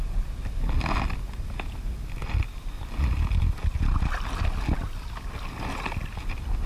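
Wind buffeting the microphone, with shallow sea water lapping and sloshing close by in uneven surges.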